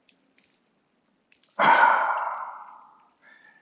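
A man's breathy sigh about two seconds in, lasting under a second and tapering off, with a few faint clicks before it.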